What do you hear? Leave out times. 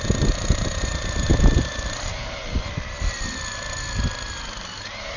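Cordless drill driving an aluminium snow auger into hard-packed glacier snow. The motor whines steadily, its pitch wavering and dipping as the load changes, over the rough crunch of the auger cutting.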